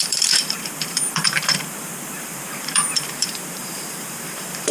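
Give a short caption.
Metal tools and clutch parts clinking and clicking as they are handled and fitted, in scattered sharp taps.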